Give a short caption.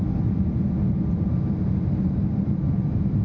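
Boeing 777-300ER cabin noise heard from a seat over the wing on approach with flaps extended: a steady, loud rush of airflow and engine hum.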